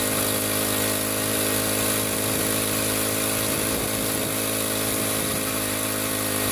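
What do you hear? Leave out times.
Small gas engine of a motorized bicycle running at a steady speed.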